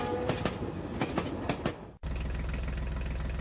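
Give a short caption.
Toy steam train running on its plastic track.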